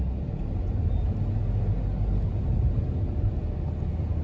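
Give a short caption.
Cabin running sound of a Toyota HiAce minibus (GDH223B, 2.8 L diesel) on the move: a steady engine and road rumble that swells and eases with the driving.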